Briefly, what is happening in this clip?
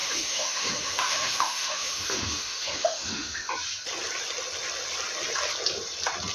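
Tomato paste cooking in hot spiced oil in an aluminium pot, sizzling faintly and bubbling with scattered small pops, while a wooden spoon stirs it.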